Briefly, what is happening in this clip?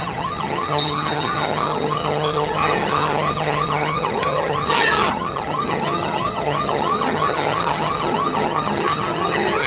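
An emergency-vehicle siren in a fast yelp.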